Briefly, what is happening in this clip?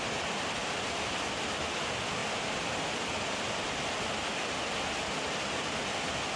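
Steady, loud rush of a swollen, muddy stream pouring over a small weir into a churning pool; the water is running high and fast.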